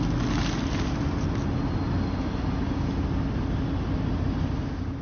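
Car cabin noise from a moving car: a steady low rumble of road and engine that cuts off suddenly near the end.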